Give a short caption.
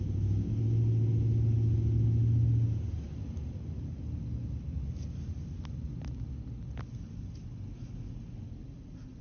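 Car engine and road rumble heard from inside a moving car.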